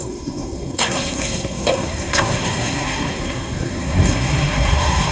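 Oil spooned into a hot iron pan on a gas grill burner, starting to sizzle and fry about a second in and growing louder, with a few light clicks.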